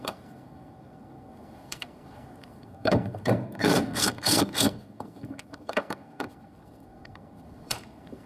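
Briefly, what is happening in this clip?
Cordless impact gun with a socket on an extension spinning off the air filter housing's 11mm mounting nuts, in three short bursts of rapid hammering.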